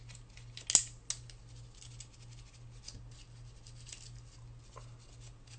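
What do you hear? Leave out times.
Toothbrush bristles scrubbing a fishing reel's handle and shaft to clean out old grease: irregular, quick scratchy strokes.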